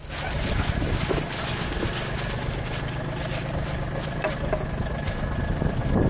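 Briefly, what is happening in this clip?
Steady low motor hum.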